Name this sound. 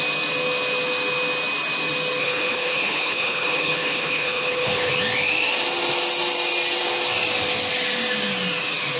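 vacuum cleaner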